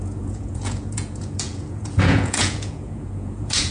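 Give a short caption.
Kitchen scissors snipping through small fish into pieces over a stainless-steel sink: sharp, scattered snips and clicks, about seven or eight in all, with a few heavier knocks against the steel sink.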